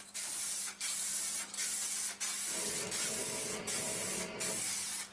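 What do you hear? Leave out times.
Spray paint hissing in many short on-off bursts as the first coat goes onto the back of an aluminium sundial, over a steady low hum.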